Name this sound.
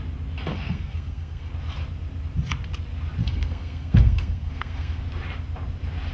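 door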